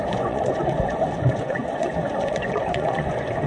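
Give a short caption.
Underwater scuba breathing: a regulator's hiss on the inhale and the rumbling gurgle of exhaled bubbles, swelling and easing in slow cycles over steady water noise.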